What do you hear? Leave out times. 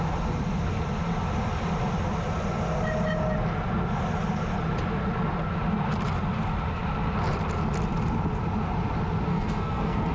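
Wind rushing over the microphone of a bicycle on a fast road descent, a loud, steady roar.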